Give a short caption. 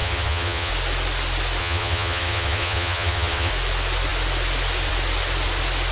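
Loud, steady hiss like white noise or static, even from low to high pitch, with no other sound standing out.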